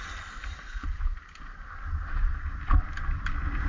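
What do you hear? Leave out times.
Downhill mountain bike rolling down a dry dirt-and-gravel track: wind buffeting on a helmet camera's microphone and tyre rumble that grow steadily louder as the bike gathers speed, with a few sharp clicks and knocks from the bike over the bumps.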